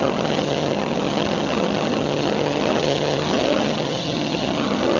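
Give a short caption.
Motocross dirt bike engine revving hard, its pitch climbing and dropping over and over as the rider accelerates, shifts and backs off through the corners, with wind rush on the helmet-mounted camera.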